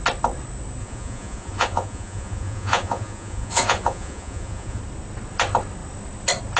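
Sharp plastic clicks of the input selector button on a Yamaha RX-V357 AV receiver's front panel, pressed repeatedly, often in quick pairs, as it steps through the inputs. A faint steady hum lies underneath.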